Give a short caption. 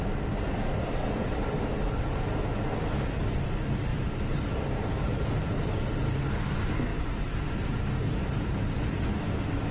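Diesel railcar running along the line, heard from aboard: a steady low engine drone over the rumble of wheels on rails.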